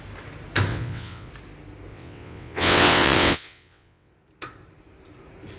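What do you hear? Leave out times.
Air hissing through the brass valve of a vacuum forming machine in two bursts.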